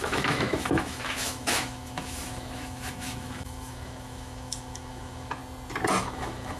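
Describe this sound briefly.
Handling noise from a turntable being turned over and worked on.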